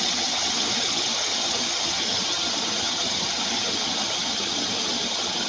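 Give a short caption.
TIG welding arc burning on a carbon steel boiler-panel pipe joint: a steady high hiss.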